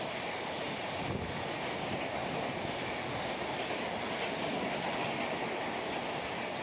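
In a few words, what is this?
train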